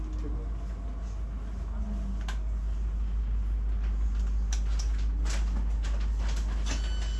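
Inside a DB Class 430 S-Bahn electric multiple unit: a steady low rumble, with a handful of sharp clicks in the second half and faint voices.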